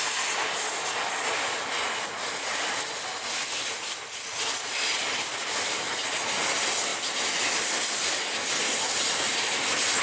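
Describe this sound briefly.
Container freight wagons rolling past on a curved track: a steady rush and clatter of steel wheels on rail.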